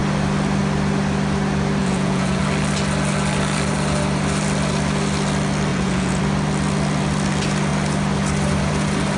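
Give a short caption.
Hydraulic mini stump grinder attachment grinding a tree stump, driven by the carrier machine's engine, which runs steadily under load with a low drone. A few faint ticks sound through it.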